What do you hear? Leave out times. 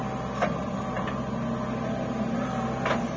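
JCB 3DX backhoe loader's diesel engine running steadily as it works its loader and backhoe hydraulics.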